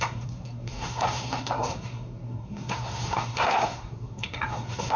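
Handling noise as a picture book is opened and its pages handled on a wooden table: soft knocks and paper rustles, the loudest a brief rustle a little after halfway, over a steady low hum.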